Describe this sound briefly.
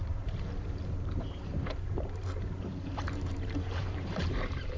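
Steady, heavy wind noise on the microphone, a low rumble, over water rushing and splashing along the hull of a small sailing dinghy under way.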